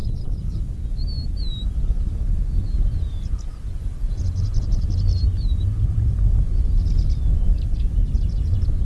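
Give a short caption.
An uneven low rumble of wind on the microphone. Over it, birds chirp and whistle throughout in short rising and falling calls, and insects buzz faintly at times.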